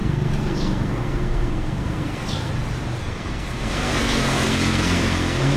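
Street traffic: a steady low engine rumble, with a vehicle passing about four seconds in as a swelling rush of engine and tyre noise.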